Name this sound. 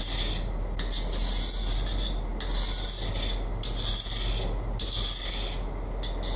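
knife sharpening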